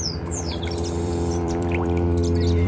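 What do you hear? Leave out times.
A motor drones at one steady low pitch and grows steadily louder.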